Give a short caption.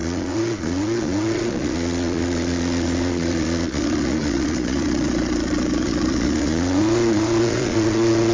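Four-cylinder engine of a classic Lada, running out of the car with its crankshaft counterweights cut off and flywheel removed, so it is badly out of balance.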